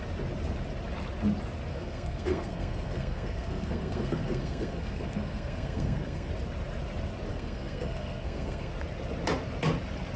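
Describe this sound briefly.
Starch-battered chicken thigh pieces deep-frying in a wok of oil: a steady bubbling crackle, like rain.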